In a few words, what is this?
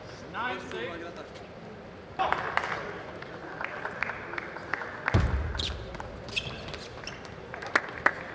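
table tennis ball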